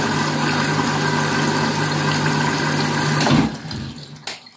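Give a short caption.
Candy washing machine on its Rapid 14 main wash: the drum motor hums steadily as the drum turns.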